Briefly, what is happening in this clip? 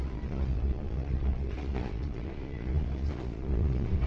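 Passenger train coach heard from inside while running at speed: a steady low rumble of wheels on rail, with scattered clicks and knocks.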